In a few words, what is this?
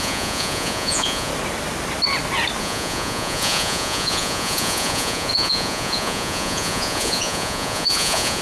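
animal call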